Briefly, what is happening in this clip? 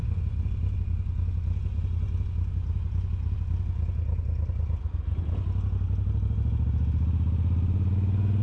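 Moto Guzzi V7 850's air-cooled transverse V-twin running loud through Mistral short exhausts. The engine cuts in after a moment of silence and pulls along the road.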